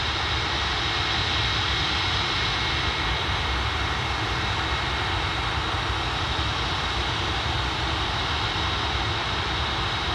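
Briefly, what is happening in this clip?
Jet aircraft engines running steadily, a constant rumble with a thin high whine held on one pitch.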